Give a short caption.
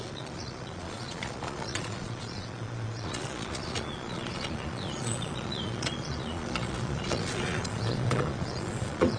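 A few sharp metallic clicks over a faint steady background.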